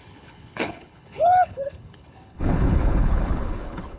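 Wind rushing over the microphone of a camera mounted on a moving motorcycle: a loud, rough rush that starts suddenly about two and a half seconds in. Before it come one sharp click and a short high call that rises and falls.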